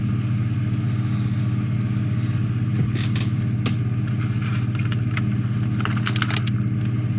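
Light clicks and rattles of a foam-board 3D puzzle ship model being lifted and turned in the hands, the sharpest knocks coming about two thirds of the way through. Under it runs a steady low electrical hum.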